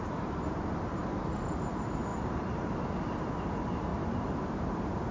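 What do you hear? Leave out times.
Outdoor park ambience: a steady low rush of background noise, with faint short high bird chirps scattered through it.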